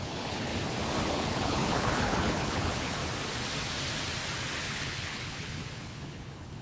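Ocean surf: a single wave swelling in, loudest about one and a half seconds in, then hissing away as it washes back.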